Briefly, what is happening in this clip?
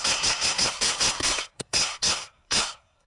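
Airsoft rifle firing.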